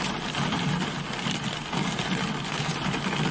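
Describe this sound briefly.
Rain falling steadily on a car, a dense patter of drops with a low hum underneath.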